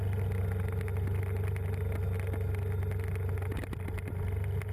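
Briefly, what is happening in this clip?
Yamaha VMAX 1700's V4 engine running steadily while riding, heard from the bike itself.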